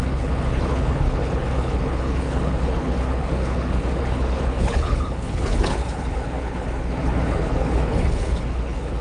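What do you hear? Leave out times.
A one-ton truck driving at highway speed, heard from the cab: a steady engine drone with continuous tyre and road rumble.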